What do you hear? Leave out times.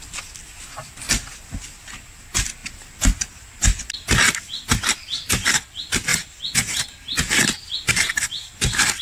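A long-handled digging tool jabbed over and over into stony soil while digging a post hole.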